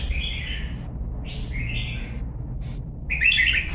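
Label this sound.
bulbul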